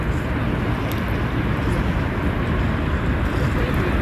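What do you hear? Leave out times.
Steady low rumble of outdoor background noise with faint voices in the distance.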